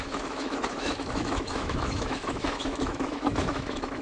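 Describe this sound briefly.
Electric mountain bike rolling down a loose, rocky trail: tyres crunching over stones, with the frame and parts rattling on every small impact.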